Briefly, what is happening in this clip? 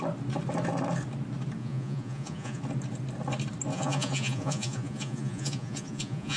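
Two purple pincher hermit crabs digging in sand substrate: irregular scratching, pattering of flung sand grains and small clicks, in clusters, over a steady low hum.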